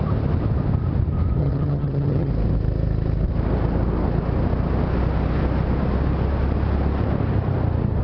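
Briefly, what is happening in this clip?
Go-kart engine running on track, its pitch rising and falling at times, with wind noise on the onboard camera's microphone.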